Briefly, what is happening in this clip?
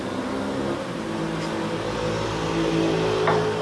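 Kitchen knife slicing smoked trout on a wooden cutting board.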